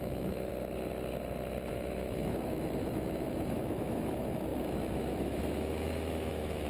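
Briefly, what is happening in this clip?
Paramotor engine and propeller running steadily in flight, with a rush of air.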